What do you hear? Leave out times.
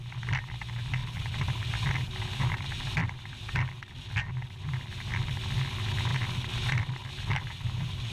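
A bass boat's Mercury outboard running at speed through rough water.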